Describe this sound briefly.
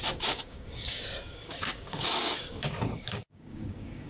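Knife sawing through a freshly cooked bazlama flatbread on a wooden cutting board.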